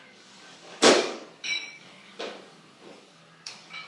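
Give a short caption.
Scattered metallic clanks and clinks of gym equipment.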